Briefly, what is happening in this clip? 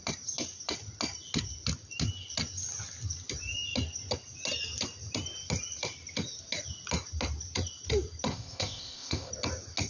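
Stainless knife blade chopping repeatedly into a durian tree's bark, cutting out the blackened, rotting tissue of a stem canker.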